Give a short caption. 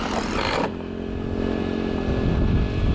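Leister automatic hot-air roofing welder running steadily as it welds a TPO membrane seam, its blower and drive giving an even motor hum. A few brief clatters break in at intervals.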